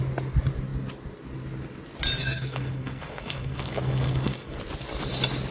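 Light clicks and scrapes of a metal spoon in a cooking pot while eating, over a low steady hum. About two seconds in, a short bright metallic ring sounds twice in quick succession and is the loudest thing heard.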